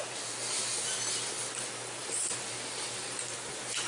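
A few faint, sharp clicks of a metal fork against a small dish, with quiet chewing of a mouthful of beef, over a low steady hum.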